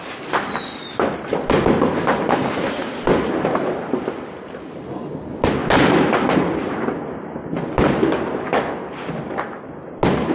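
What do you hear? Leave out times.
Fireworks going off: an irregular, rapid string of sharp bangs and crackles.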